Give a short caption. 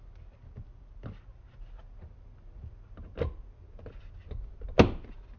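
Plastic A-pillar trim panel of a Ford F-150 being pressed back onto the pillar by hand: rubbing and small plastic clicks.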